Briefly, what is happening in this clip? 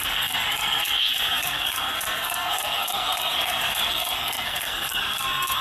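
Model railway train running along the track.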